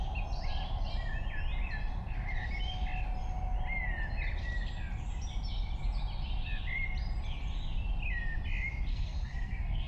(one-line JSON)
{"date": "2021-07-05 04:00:00", "description": "04:00 Berlin, Königsheide, Teich - pond ambience", "latitude": "52.45", "longitude": "13.49", "altitude": "38", "timezone": "Europe/Berlin"}